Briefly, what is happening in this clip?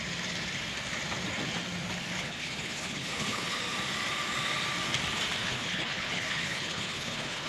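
Several Märklin model trains running on the layout: a steady rolling hiss from wheels on track.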